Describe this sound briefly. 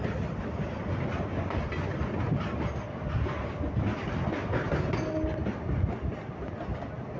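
An electric multiple-unit local train running at speed, heard from its open doorway: wheels clattering over the rail joints and a rush of wind. A freight train of hopper wagons passes close by on the next track.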